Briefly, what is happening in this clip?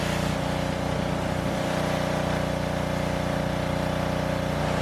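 Pressure washer running steadily, its motor droning under the hiss of the high-pressure spray.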